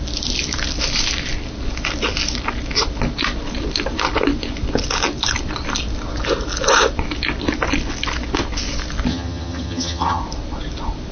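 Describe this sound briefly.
Close-up bites and chewing of a strawberry cookie choux, a cream puff with a crisp cookie crust, giving many small crunchy crackles. A single sharp thump.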